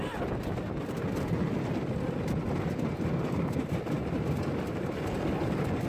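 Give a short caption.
Wooden roller coaster train rumbling and clattering along its track, heard from on board, loud and steady.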